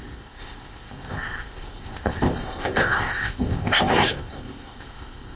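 Ladle spooning chunky tomato sauce onto penne in a bowl: after a couple of quiet seconds, a short run of soft wet plops and scrapes with a couple of light knocks.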